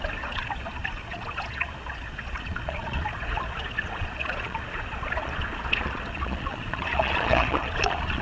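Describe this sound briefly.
River water flowing and trickling, with many small splashes and drips.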